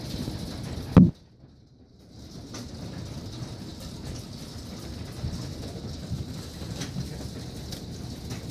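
Hail falling on a concrete patio and lawn, a steady patter of small ticks. About a second in there is one loud knock, after which the sound drops out for about a second before the patter returns.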